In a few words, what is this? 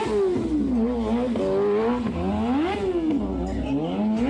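motorcycle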